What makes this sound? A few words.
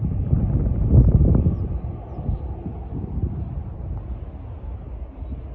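wind noise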